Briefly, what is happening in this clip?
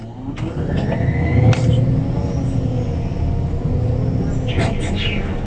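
Inside a MAN NL313F CNG city bus as it pulls away.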